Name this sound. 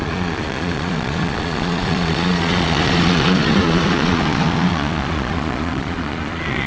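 van engine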